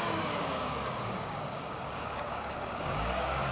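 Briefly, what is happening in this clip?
Truck engine of a 1997 GMC C7500 digger derrick running steadily to drive the hydraulic boom and auger, with a hydraulic whine.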